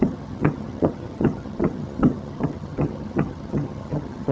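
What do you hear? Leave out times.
A toddler's sneakered footsteps stomping on a wet wooden deck.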